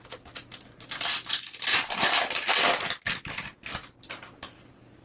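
Foil wrapper of a baseball card pack crinkling and tearing as it is opened by hand: a dense spell of crackling through the middle, with lighter scattered crinkles and clicks before and after.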